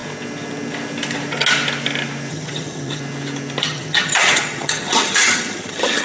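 Scattered sharp metal clicks and clanks from SCBA hardware as the high-pressure hose is uncoupled from the Scott air cylinder and the cylinder latch is released. The clicks begin about one and a half seconds in and come thicker in the second half, with one duller knock near the end, over a faint steady hum.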